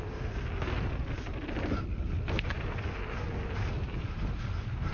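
Wind buffeting the camera's microphone during a fast mountain-bike descent, over the rumble of knobby tyres rolling on a dusty dirt trail and the YT Jeffsy 27.5 full-suspension bike rattling. A couple of sharp clacks from the bike come about halfway through.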